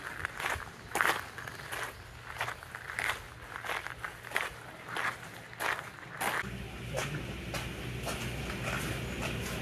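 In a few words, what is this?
footsteps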